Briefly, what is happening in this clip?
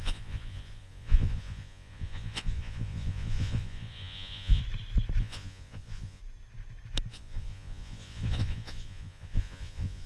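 Skis hissing and scraping on the snow of a fast downhill run, with frequent short knocks and clatters. Wind rumbles low and steadily on the microphone of the camera worn by the skier.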